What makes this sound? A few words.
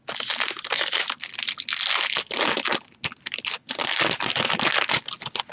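card pack wrapper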